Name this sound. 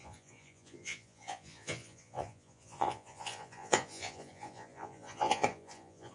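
puppy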